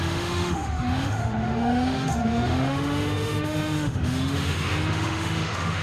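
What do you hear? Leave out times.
A drifting car: the engine revs up and down over the steady hiss of the tyres squealing and skidding.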